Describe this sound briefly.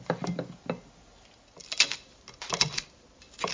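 Rotted wood of the old handle being broken away and picked out of the rusted eye of an Austro-Hungarian 1896 military pickaxe head with a metal pick.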